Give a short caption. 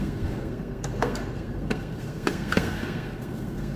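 Several metal clicks and knocks as a flat beater and a steel bowl are fitted to a stand mixer.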